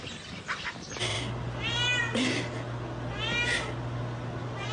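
A house cat meowing three times, each meow rising then falling in pitch, over a steady low hum that starts about a second in. A sharp click comes between the first two meows.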